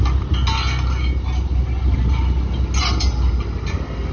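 Backhoe's diesel engine running steadily under the clink of the chains and steel frame of a sleeper-laying attachment knocking against concrete railway sleepers. Sharp metal clinks come about a second in and a louder pair about three seconds in.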